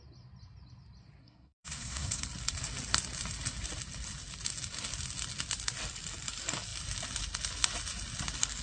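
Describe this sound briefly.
A pile of dry leaves and bamboo debris burning, crackling and popping with a steady hiss.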